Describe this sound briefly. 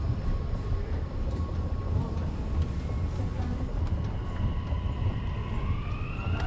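Dubai Metro train running in the underground station: a steady low rumble with a thin whine.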